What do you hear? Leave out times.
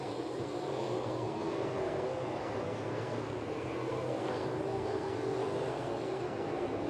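Sportsman dirt-track race cars running laps on the oval, their engines making a steady, continuous drone.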